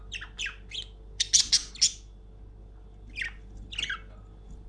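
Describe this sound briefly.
Pet budgerigars chirping, many short high calls in quick runs with brief pauses between them.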